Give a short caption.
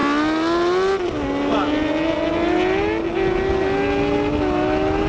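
Vehicle engines accelerating hard through the gears.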